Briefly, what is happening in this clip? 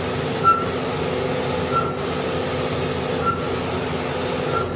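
Wide-format sublimation inkjet printer printing.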